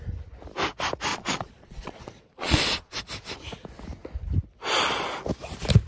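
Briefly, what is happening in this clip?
A person moving about on snow to warm cold hands.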